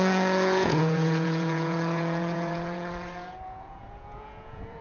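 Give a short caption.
Rally car engine under hard acceleration, its pitch climbing and dropping again and again through gear changes.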